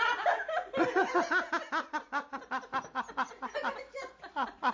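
A person laughing hard in quick repeated pulses, starting about half a second in and carrying on to the end, after a short stretch of voice at the start.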